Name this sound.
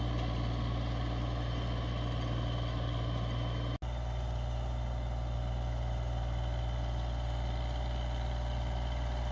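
tractor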